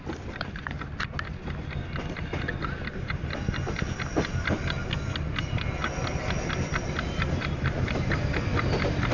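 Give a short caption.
Mumbai suburban train running along a station platform: a low rumble that grows steadily louder, with many sharp clicks and clacks.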